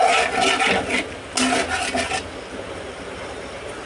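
A metal spoon scraping and stirring through thick curry against the bottom of a metal karahi, several rough strokes in the first two and a half seconds, then the stirring stops. The masala and potatoes are being stir-fried down (koshano) with a little added water.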